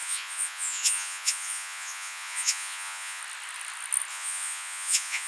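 Hummingbird at a feeder giving faint, sharp, high chip notes, about eight scattered through, over a steady thin high-pitched trill.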